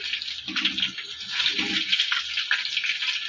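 Fish pieces frying in hot oil in a wok, a steady sizzle and crackle as the fried pieces are lifted out.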